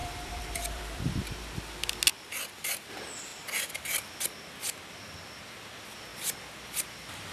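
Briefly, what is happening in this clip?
Kitchen knife paring and slicing the skin off a Kerala cucumber: a series of short, sharp scrapes and cuts at an uneven pace.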